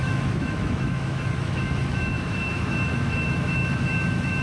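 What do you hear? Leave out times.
Road traffic rumbling through an intersection.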